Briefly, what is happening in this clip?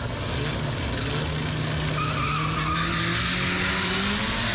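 Two cars in a side-by-side drag-race run, accelerating hard with engines revving up through the gears and tyres squealing.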